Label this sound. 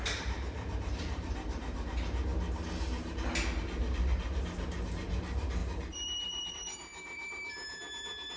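dog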